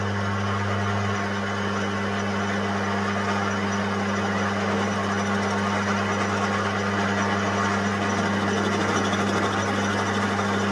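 Optimum TU-3008G metal lathe running steadily with a hum while a carbide-insert tool faces the end of a nut welded onto threaded rod, cutting off chips.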